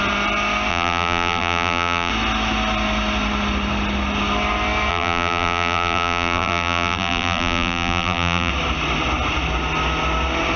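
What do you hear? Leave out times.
Spec Racer Ford GEN3's 1.6-litre four-cylinder engine at race pace, heard from on board the open car.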